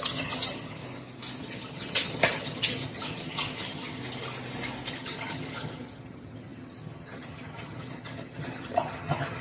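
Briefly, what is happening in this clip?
A dog licking and chewing at a raw whole chicken.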